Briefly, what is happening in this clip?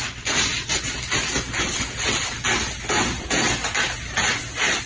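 Scissors cutting through tissue paper.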